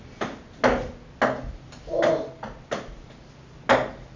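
Ping-pong ball bouncing on a wooden tabletop: a string of about six sharp, hollow taps at uneven intervals.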